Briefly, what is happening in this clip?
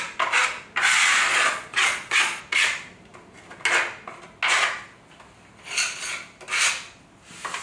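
A hand sweeping dry clay crumbs and trimmings across a plywood board, in about a dozen uneven rubbing strokes with short pauses between.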